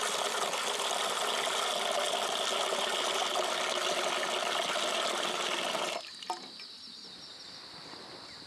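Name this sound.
running tap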